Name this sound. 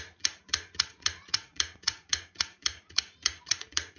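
light switch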